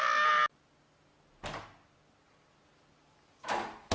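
A dog's squeaky toy squeezed in a long steady squeal that cuts off suddenly under a second in, followed by a few dull knocks, one about a second later and two close together near the end.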